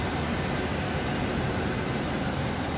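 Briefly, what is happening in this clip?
Draw frames and other spinning-mill machinery running together: a loud, steady mechanical din with faint steady hums underneath.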